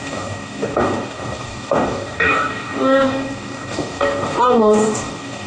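Spoon stirring and scraping rice in a skillet on the stove, with several sharp knocks of the spoon against the pan over a faint frying sizzle. The coconut cauliflower rice is cooking down to dry and is almost done.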